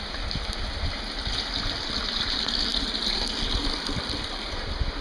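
Steady rain falling, with water running and trickling. The hiss swells a little in the middle, and scattered sharp drops land close by.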